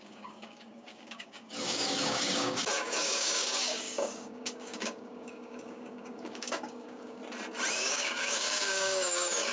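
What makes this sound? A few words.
electric drill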